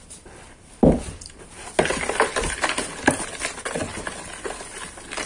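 A metal spoon stirring flour into a wet yeast batter in a plastic mixing bowl, with quick, irregular scrapes and clicks against the bowl. There is one sharp knock about half a second in.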